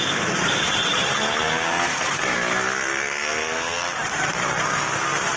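A motor vehicle's engine passing close by on a street, its pitch dropping and then climbing again over a few seconds, over a steady background of traffic and crowd noise.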